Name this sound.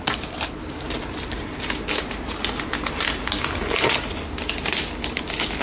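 wrapping paper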